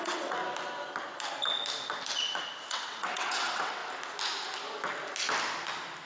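Table tennis balls clicking off bats and tables in quick, irregular strokes, from the rally in the foreground and from several other tables at once. There are two brief high squeaks about two seconds in.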